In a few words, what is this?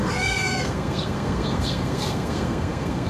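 cat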